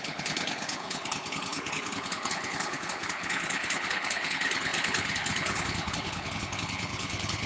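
The Kohler Command PRO gasoline engine of a Wood-Mizer LT15 sawmill running steadily, freshly started.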